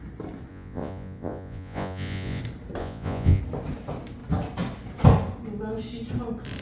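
Footsteps, knocks and bag handling as bags are carried to a car and its trunk lid is opened for loading. The loudest are two dull thumps, about three and four and a half seconds in.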